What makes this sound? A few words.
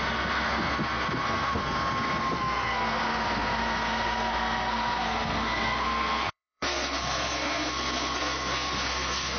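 fire engine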